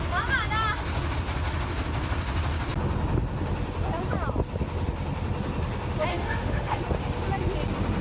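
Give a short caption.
A boat's engine running steadily under way, a deep continuous drone, with brief scattered voices over it.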